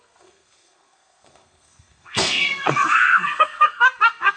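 Domestic cat giving a sudden loud hissing yowl about two seconds in, then a quick run of short yowls, about four a second: threat calls of an upset cat.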